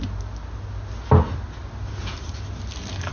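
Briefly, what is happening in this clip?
A thick cake batter being mixed in a glass bowl.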